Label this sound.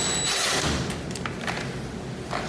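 cordless drill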